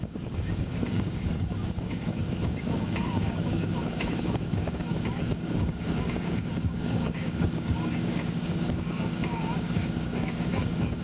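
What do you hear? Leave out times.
Towboat's engine running steadily at speed, with the rush of its wake and wind buffeting the microphone.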